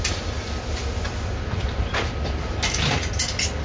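Someone rummaging for small tools out of sight: a few scattered clicks and rattles, bunched near the end, over a steady low background hum.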